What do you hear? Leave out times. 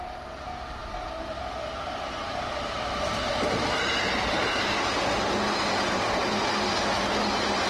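Electric train running at high speed: steady loud rail and running noise with a whine of several held tones.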